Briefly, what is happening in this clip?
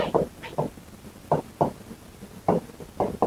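Writing on a board: a run of short, irregular taps and scrapes, about a dozen strokes, as the question is written out.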